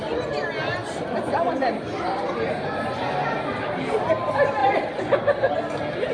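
Diners' chatter filling a busy restaurant dining room: many voices talking over one another, with a few louder voices close by around the middle.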